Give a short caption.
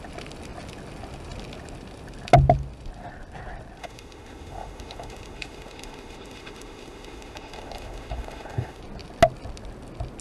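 Underwater ambience recorded through a camera housing on a rocky reef: a faint, steady crackle of tiny clicks.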